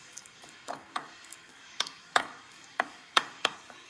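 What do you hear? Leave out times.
A utensil knocking and tapping against a glass baking dish about a dozen times at uneven intervals as meat sauce is spread over its bottom.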